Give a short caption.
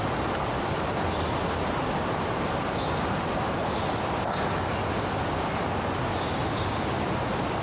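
Outdoor ambience with a steady background hiss and small birds chirping in short, high bursts throughout; three faint clicks stand out briefly.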